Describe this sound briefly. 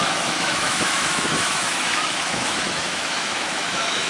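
Steady rush of breaking surf and wind on the microphone, with the engine of an outrigger fishing boat running under it.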